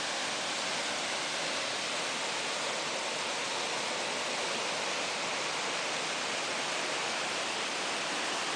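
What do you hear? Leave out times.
Muddy floodwater of a river swollen by a flood, pouring over a low concrete weir and rushing through the rapids below: a loud, steady rush of water with no breaks.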